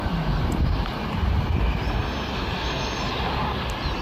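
Steady low rumble of distant engine noise, with a little wind on the microphone.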